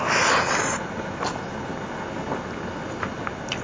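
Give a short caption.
Close-miked eating sounds: fingers mixing chicken biryani on a plate and chewing.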